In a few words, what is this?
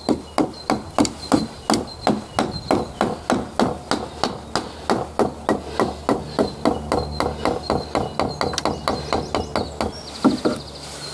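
hammer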